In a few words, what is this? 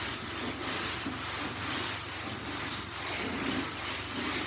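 scrub brush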